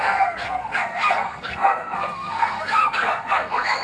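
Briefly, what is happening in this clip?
Many small caged dogs barking and yapping all at once, their overlapping barks running together into a continuous din with no pauses.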